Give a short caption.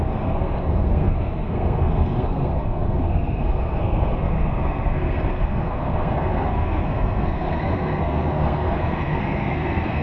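Airbus A321-231's twin IAE V2500 turbofan engines at taxi power as the airliner rolls past on the taxiway: a steady jet rumble with held whining tones above it.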